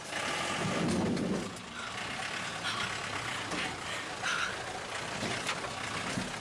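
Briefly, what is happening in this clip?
Off-road jeep driving over a rough, rocky track, heard from inside the cabin: the engine runs under a steady noise of tyres and road, with repeated clunks and rattles from the body.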